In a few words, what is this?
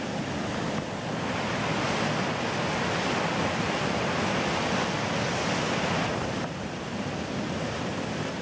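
waterfall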